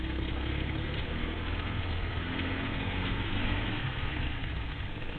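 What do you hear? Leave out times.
Honda dirt bike engine running under way along a trail, its pitch climbing and falling back several times as the throttle is worked.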